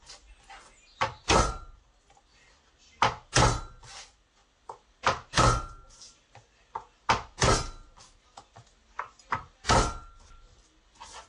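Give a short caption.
Flat of a large kitchen knife blade smacked down onto garlic cloves on a plastic cutting board, crushing them.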